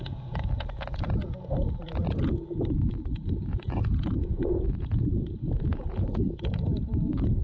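Muffled underwater water movement heard through a GoPro's waterproof housing: an irregular low rumbling and sloshing with many small clicks and knocks, growing louder about half a second in.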